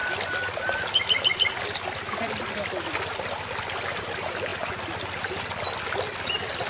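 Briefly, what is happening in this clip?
Steady rush of flowing water with small birds chirping now and then, including two quick trills of rapidly repeated high notes.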